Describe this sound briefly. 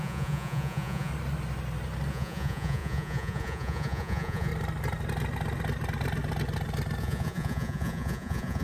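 Twin-turbocharged LS V8 in a Chevy II Nova drag car idling steadily.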